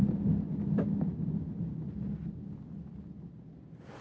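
Low, steady car-cabin rumble from the engine and road, fading away over the last second or two, with a short click about a second in.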